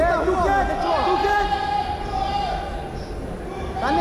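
A person shouting, then one long drawn-out shout held for about two seconds that fades away, echoing in a large hall.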